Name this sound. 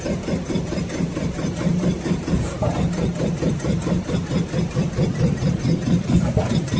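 punch press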